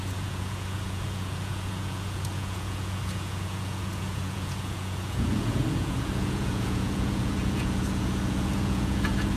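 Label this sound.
brake caliper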